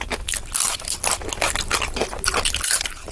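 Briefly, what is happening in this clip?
Close-miked eating with the hand: wet chewing, lip smacks and irregular crunches of curry-soaked rice and chicken, with fingers squelching through rice on the plate. A low steady hum runs underneath.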